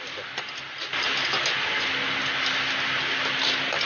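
A motor starts about a second in and then runs steadily with a low hum. Over it, light metallic clinks of steel wire as chain-link mesh is worked by hand with a metal tool, with one sharper clink near the end.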